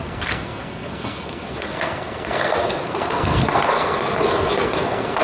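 Skateboard rolling on a concrete sidewalk, its wheels running with a steady rolling noise, broken by several sharp clacks of the board, the loudest about halfway through.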